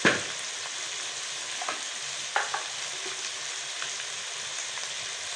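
Minced beef frying in ghee in a karahi, with a steady sizzle. A wooden spatula knocks against the pan a few times, loudest about two-thirds of half a second in.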